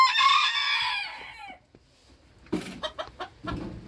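Booted bantam rooster crowing once, a short crow of under two seconds that drops in pitch at its tail. About a second after it ends, a run of short clucking calls follows.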